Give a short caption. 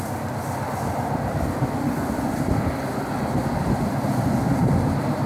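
Class 56 diesel locomotive 56094, its Ruston-Paxman 16-cylinder engine working at full power as it hauls a loaded timber train up a gradient. The deep, continuous engine note grows slightly louder as the locomotive approaches.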